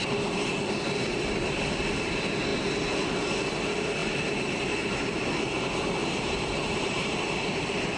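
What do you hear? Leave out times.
Steady jet turbine whine, as of jet engines idling, with high-pitched tones over a constant rush of noise.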